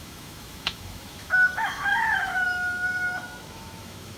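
A rooster crowing once, starting about one and a half seconds in: a call of about two seconds that begins rough and ends in a long held note. A short click comes a little before it.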